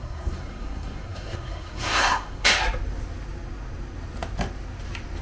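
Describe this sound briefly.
A plastic-sleeved guide folder handled by hand.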